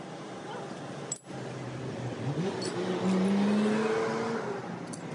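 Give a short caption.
Steady street-traffic noise.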